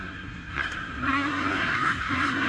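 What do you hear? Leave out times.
Several motocross bikes running at the starting gate, with the throttle blipped now and then.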